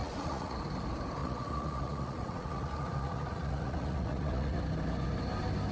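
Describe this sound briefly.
Diesel bus engines running, growing louder as a bus drives in close by.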